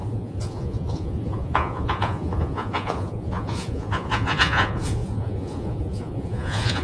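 A series of short, faint scratching strokes from a pointed tool scraping black acrylic paint off a crayon layer on paper to draw lines.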